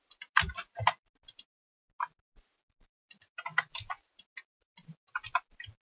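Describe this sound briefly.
Scattered clicks of a computer mouse and keyboard keys, in small clusters of a few at a time against near silence.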